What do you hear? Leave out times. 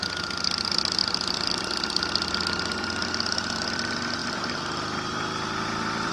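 An engine running steadily.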